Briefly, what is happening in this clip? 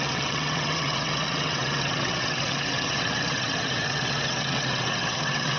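Farmall M tractor engine running hard under load as it pulls a weight-transfer sled, with a steady, loud drone.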